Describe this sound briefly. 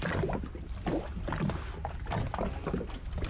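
Water slapping and knocking against the hull of a small drifting fishing boat, in irregular knocks and splashes over a steady low rumble.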